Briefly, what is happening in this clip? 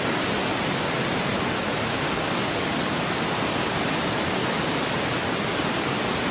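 A steady, even hiss like static, unchanging in level or pitch, with no other sounds in it.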